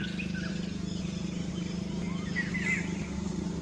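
A steady low mechanical hum runs throughout, with a few short, high chirping calls gliding up and down over it, the loudest about three seconds in.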